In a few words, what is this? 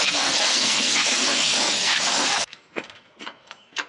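air cleaner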